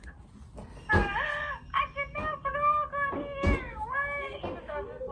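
A woman's high-pitched voice making drawn-out, wavering wordless sounds, starting about a second in and running several seconds.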